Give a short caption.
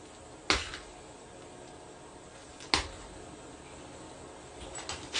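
Knife blade being stropped on a loose piece of leather held over the knee.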